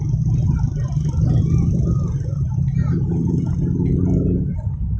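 A motorcycle engine running steadily, its note standing out more clearly about three and a half seconds in, under the scattered chatter and calls of a beach crowd.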